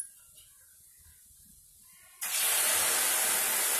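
A steady hiss that starts suddenly about two and a half seconds in, after a quiet stretch.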